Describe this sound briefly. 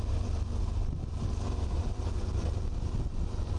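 Homemade mini tractor's engine running steadily under load as it pulls a two-row potato planter through tilled soil.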